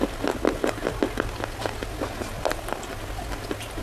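Close-up crunching of baked slate clay being chewed: a quick run of sharp crunches in the first second and a half, then fewer and farther apart.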